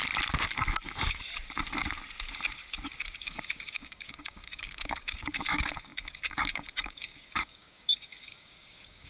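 Water spray pattering and splashing on a GoPro's housing, loudest near the start, with sharp knocks as the wet camera is handled; the sound drops almost to nothing about seven and a half seconds in.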